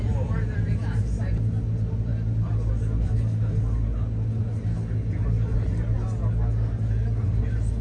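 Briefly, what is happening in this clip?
Steady low rumble and hum of a train running, heard from inside the passenger carriage, with passengers talking over it.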